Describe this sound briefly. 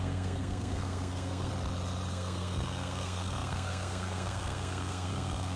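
PistenBully snow groomer's diesel engine running steadily as the tracked machine drives over the snow.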